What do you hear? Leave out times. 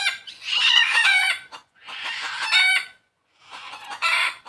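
Chicken calling.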